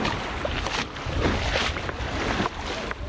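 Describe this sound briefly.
Wind buffeting the microphone over the rush of water along a Goat Island Skiff's hull under sail, with irregular splashes as the small sailing dinghy meets small waves.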